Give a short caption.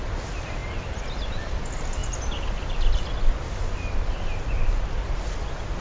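Small birds chirping and trilling in short phrases, over a steady low rumble.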